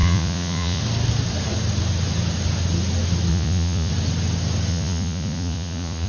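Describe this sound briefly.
Night insects chirring in a steady, high-pitched drone over a low rumble.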